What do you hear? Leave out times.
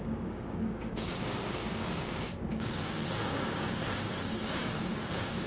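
Welding on a steel firewood holder.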